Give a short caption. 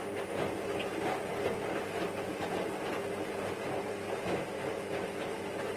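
Washing machine running: a steady motor hum with the drum churning and rattling, and small clicks throughout.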